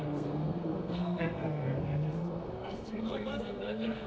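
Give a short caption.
Strong wind rushing over an action camera's microphone in tandem paraglider flight, with a steady low drone running through it.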